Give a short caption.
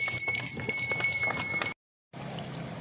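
Brass neck bell on a buffalo ringing over and over as the animal moves, with many quick clapper strikes.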